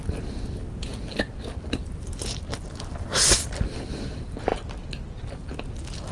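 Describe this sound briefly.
A person slurping and chewing spicy cold mixed noodles (Buldak bibimmyeon).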